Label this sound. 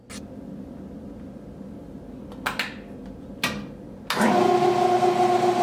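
lathe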